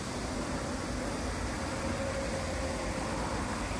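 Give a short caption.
Steady outdoor noise, like distant road traffic, with a low rumble underneath and no distinct events.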